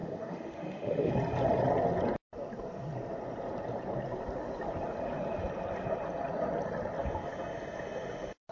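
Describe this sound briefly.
Underwater wash of a scuba dive recorded on a camera below the surface.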